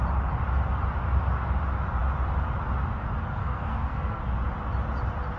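Steady outdoor background noise: a low, unsteady rumble under an even hiss, with no distinct events.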